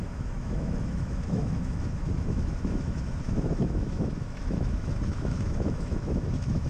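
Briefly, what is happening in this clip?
Wind buffeting the microphone: a loud, uneven low rumble, over a faint steady hum.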